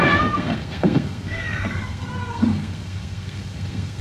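A cat meowing twice. The louder call comes at the start, and a second call falls in pitch about one and a half seconds in.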